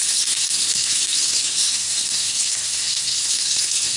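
Beyond Burger patties and a green onion pancake frying in oil in two pans: a steady sizzle full of fine crackles.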